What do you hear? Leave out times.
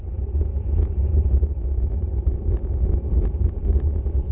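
Wind rushing over the microphone of a racing bicycle's camera at race speed. It is a steady, heavy low rumble mixed with tyre and road noise, with a few faint clicks from the bike.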